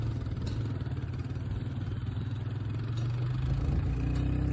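Motorcycle engine running steadily as the bike rides off over a wet road, its note climbing as it speeds up about four seconds in.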